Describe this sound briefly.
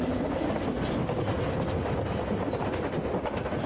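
Train wheels clattering over the rails, a dense, irregular clickety-clack that gradually fades.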